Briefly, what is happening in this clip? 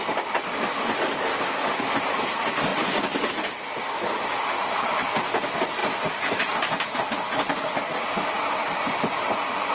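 Indian Railways passenger coaches running along the track, heard from the open gangway between two coaches: a loud, steady rumble and rattle with frequent sharp clicks from the wheels over rail joints.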